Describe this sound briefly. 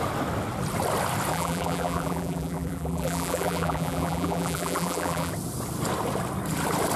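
The jet engines of a departing Airbus A320-216 (CFM56 turbofans) climbing away overhead.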